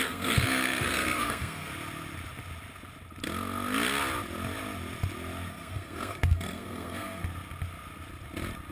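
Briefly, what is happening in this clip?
Dirt bike engine revving up and down over and over as the throttle is worked along the trail, heard from a helmet-mounted camera. Many short knocks and rattles from the bike over bumps, with a constant rushing hiss.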